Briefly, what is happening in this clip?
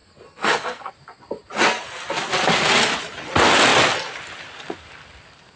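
Oil palm frond being cut high in the crown with a long-pole harvesting sickle: several sharp snaps.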